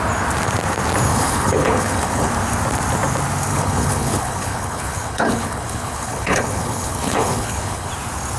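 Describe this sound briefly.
Metal tongs clicking and tapping against a charcoal grill's steel grate as red onion slices are laid on it: about ten short, irregular clicks.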